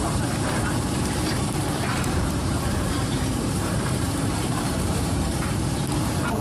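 Beef cubes and garlic sizzling steadily on a hot stone grill plate over a steady low rumble, with a few light clicks of metal tongs.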